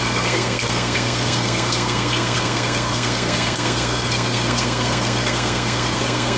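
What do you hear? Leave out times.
Aquarium water circulation: a steady rush of moving water with a constant low pump hum and a few faint ticks.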